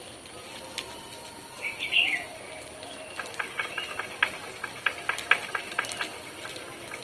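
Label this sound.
bird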